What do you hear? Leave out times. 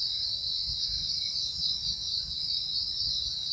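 Steady high-pitched insect chorus, a continuous pulsing trill.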